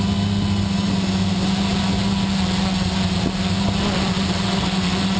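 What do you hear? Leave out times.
Quadcopter's electric motors and propellers running steadily, heard from the camera carried on the craft, with the motor whine rising and falling in pitch several times as the throttle changes.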